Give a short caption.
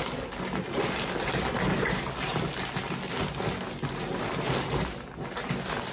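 Clear plastic bag of clothes crinkling and rustling as it is pushed and worked into a fabric backpack, with irregular handling noises throughout.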